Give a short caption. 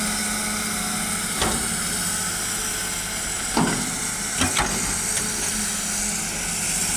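Hitachi hydraulic excavator's diesel engine running steadily while it loads soil into a steel dump-truck bed.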